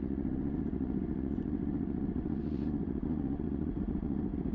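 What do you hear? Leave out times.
Ducati 1199 Panigale's Superquadro V-twin idling steadily through a Vandemon titanium undertail exhaust.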